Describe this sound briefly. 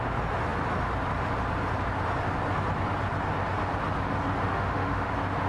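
Steady car engine and road noise.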